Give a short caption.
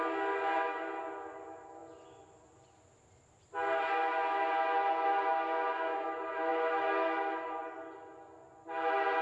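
Nathan AirChime K3L three-chime train air horn with a sand-cast bell set, blown in full chord.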